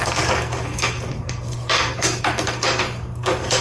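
Small rocks clicking and clattering as they are picked and scraped out of a plant's root ball onto a table, in quick irregular taps.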